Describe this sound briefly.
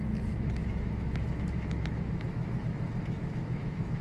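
Car engine and road noise heard from inside the cabin.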